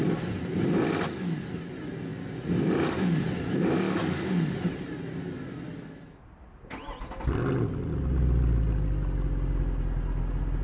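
Mercedes-Benz C63 AMG Edition 507's naturally aspirated V8 being free-revved at a standstill from the cabin: four quick throttle blips in two pairs, each rising and falling back to idle. After a short lull the engine is heard from outside at the quad exhaust tips, idling steadily with a deep bass tone.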